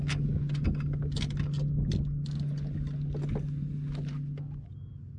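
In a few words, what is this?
boat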